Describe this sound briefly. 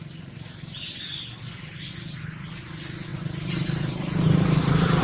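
Insects droning outdoors with one steady high-pitched tone.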